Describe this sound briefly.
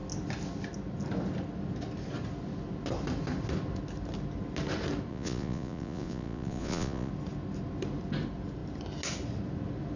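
Scattered light clicks and taps of hands handling small tools and a laptop's plastic base on a workbench, in small clusters.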